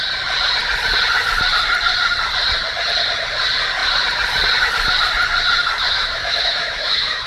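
Bush ambience: a steady, high-pitched insect chorus pulsing about twice a second, with fainter calls lower down. It fades out near the end.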